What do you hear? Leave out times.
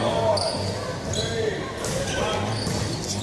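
Basketball bouncing on a hardwood gym floor, with indistinct voices echoing around the large hall.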